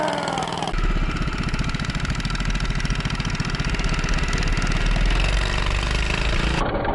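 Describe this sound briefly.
Honda GX340 single-cylinder four-stroke engine on a mini bike running and revving as the bike is ridden, its pitch rising and falling with the throttle. The sound changes abruptly several times where separate clips are cut together.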